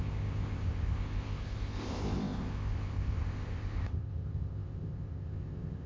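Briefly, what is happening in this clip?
Car interior noise while driving: a steady low rumble of engine and tyres on the road.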